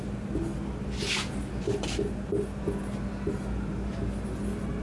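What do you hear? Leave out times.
Marker pen writing on a whiteboard: short squeaks and taps of the felt tip as the letters are drawn.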